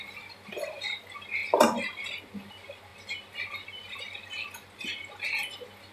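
Spatula stirring thick tomato chutney in a metal pan: faint, irregular wet scraping sounds, with one sharper knock about one and a half seconds in.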